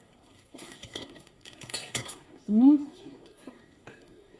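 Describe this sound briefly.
Plates and cutlery clinking at a dining table as food is reached for.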